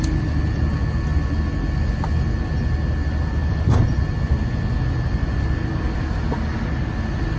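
A single sharp knock about four seconds in, a piece of split hickory firewood knocking against the stack, over a steady low hum with a faint high whine.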